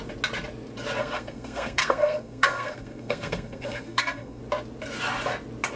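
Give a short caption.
Spatula stirring and scraping buttery onions with a spice mixture in a black pan, a string of irregular scrapes and clicks against the pan, with a light sizzle from the foaming butter.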